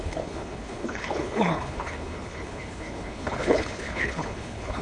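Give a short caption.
Scattered splashing and sloshing in shallow water as a hooked striped bass is fought to the bank and the angler wades in, over a steady low murmur of the creek.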